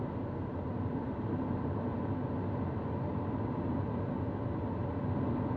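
Steady rush of airflow around an Antares sailplane in flight, heard inside the cockpit as an even, low rumble.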